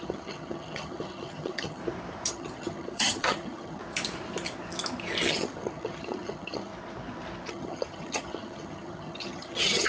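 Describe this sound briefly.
Close-up eating sounds: spaghetti noodles slurped in a handful of short drawn-in pulls, with chewing and many sharp clicks of chopsticks and a fork against ceramic bowls.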